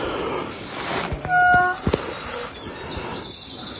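Woodland birds singing: a quick series of high chirps repeating steadily, with a brief lower whistled note about one and a half seconds in.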